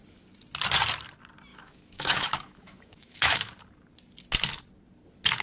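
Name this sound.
toothbrush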